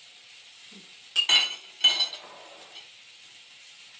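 Two sharp metallic clinks of cookware at a gas stove, about one and a half seconds in and again half a second later, over a faint steady hiss.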